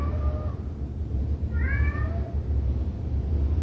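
A cat meowing twice, short calls about two seconds apart, over a low steady hum.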